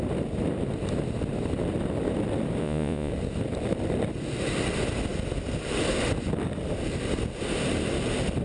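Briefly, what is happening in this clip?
Wind buffeting the microphone of a skier's camera on a fast downhill run, a steady deep rushing, with the skis running over packed snow underneath.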